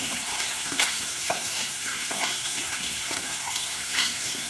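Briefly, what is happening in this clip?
Tap running steadily into a sink while hands are rinsed and rubbed under the water, with a few brief splashes.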